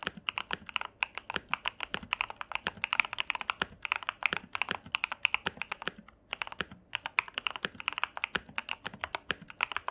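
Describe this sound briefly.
Fast, continuous typing on a KBDfans Tofu mechanical keyboard with SA-profile keycaps: a dense run of keystroke clacks, broken by a few brief pauses.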